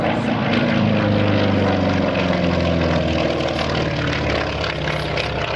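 Grumman Wildcat's radial engine and propeller flying past low and loud: a steady drone whose pitch drops a little about two seconds in as the fighter goes by.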